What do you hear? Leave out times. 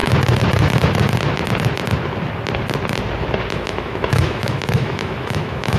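Aerial fireworks display: a dense run of bangs and crackling bursts from shells going off overhead.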